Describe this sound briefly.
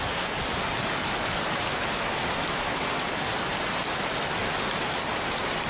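Steady rush of shallow river water flowing fast over a flooded causeway.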